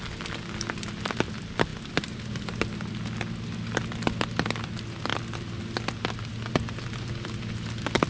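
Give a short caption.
Rain drumming on an umbrella overhead: a steady patter with many irregular, sharper drop taps, over a low steady hum.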